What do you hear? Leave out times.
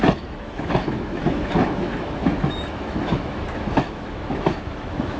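Merseyrail Class 507 electric train running past, its wheels clacking over rail joints in a steady rhythm.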